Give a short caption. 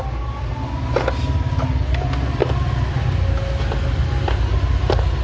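Several sharp clicks and creaks of plastic as the lid of an electric rice cooker is pried apart with a small tool, over a steady low rumble.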